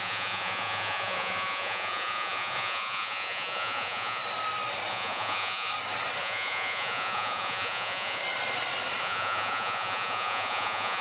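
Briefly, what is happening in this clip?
Parkside 2000 W sliding cross-cut mitre saw cutting wood: a steady, loud saw noise with a whine that rises and falls as the blade works through the cut.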